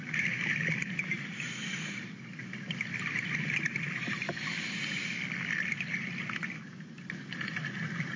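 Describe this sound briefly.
A motor running steadily, swelling and fading in level.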